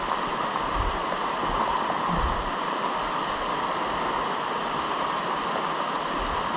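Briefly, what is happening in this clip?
Mountain trout stream rushing steadily over a rocky bed, giving an even hiss of running water.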